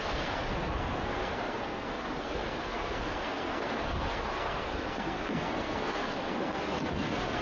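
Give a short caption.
Fast river current rushing and lapping around a whitewater kayak, with the splash of paddle strokes and a few sharp knocks.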